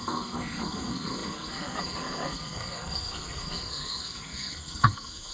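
Engine oil pouring from a 2.5-gallon jug into a tractor's oil filler, with the jug burping twice near the end: two short glugs less than a second apart.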